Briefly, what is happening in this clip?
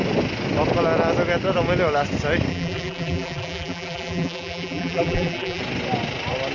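Steady engine and road noise of a moving vehicle, heard from on top of it, with people talking over it.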